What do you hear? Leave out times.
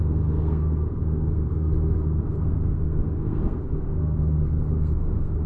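Large touring motorcycle's engine running steadily at cruising speed, heard from the rider's seat with wind and road noise.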